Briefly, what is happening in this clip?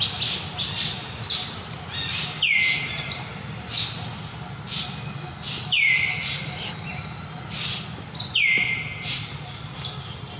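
Birds calling.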